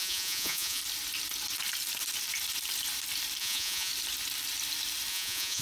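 Chopped onion frying in hot oil in a frying pan: a steady sizzle with scattered crackles and pops, as the onion is fried to make it crisp.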